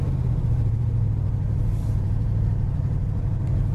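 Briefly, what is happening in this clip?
1968 Pontiac GTO's 400 cubic-inch four-barrel V8 running under way, heard from inside the cabin with road noise.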